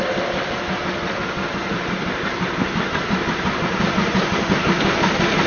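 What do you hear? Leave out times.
Steady heavy rain.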